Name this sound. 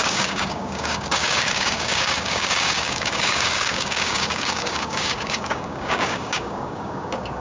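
aluminium foil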